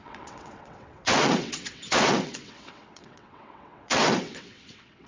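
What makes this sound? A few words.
rifle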